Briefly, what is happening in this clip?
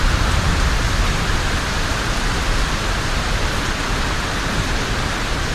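Steady rain, an even hiss of falling drops.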